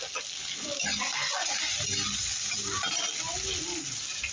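Potatoes and onions sizzling in hot oil in a steel kadhai as they are stirred, with the spatula scraping and ticking against the metal now and then.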